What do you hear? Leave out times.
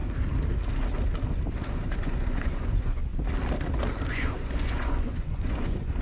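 Mondraker Crafty Carbon R electric mountain bike ridden along a dirt trail: a steady rumble of wind on the microphone and tyres rolling, with scattered clicks and clatters from the bike over bumps.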